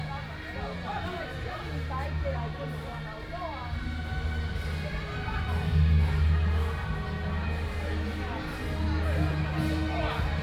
Daren St., Tamsui Dist., New Taipei City - walking in the Street
Traditional temple festivals, Firecrackers
New Taipei City, Taiwan